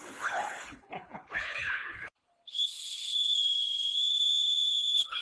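Voices and laughter, then a loud, high-pitched whistle blown in one long steady blast of about two and a half seconds that cuts off suddenly.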